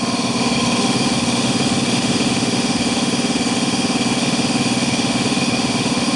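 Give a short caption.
Belt-driven electric wheelbarrow air compressor running steadily.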